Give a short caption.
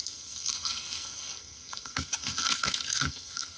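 Knife cutting and prying out a carp's gills on a wooden board.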